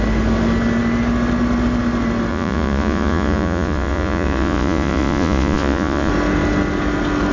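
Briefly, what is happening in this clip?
Challenger ultralight aircraft's engine and propeller running while taxiing on grass.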